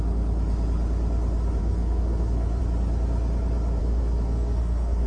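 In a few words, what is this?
truck cab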